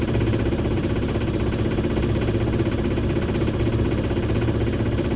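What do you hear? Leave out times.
Shipman 28 sailboat's engine running steadily while the boat motors along, an even drone that holds the same pitch and level throughout.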